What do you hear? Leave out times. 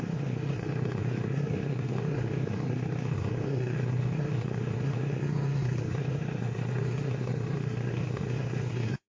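Mitsubishi Lancer Evolution VIII's turbocharged four-cylinder with an open downpipe.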